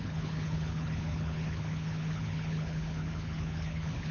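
Passenger ferry's engine running steadily, heard from on board: a constant low drone under the rush of water along the hull.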